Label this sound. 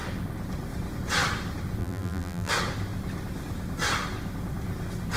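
breathing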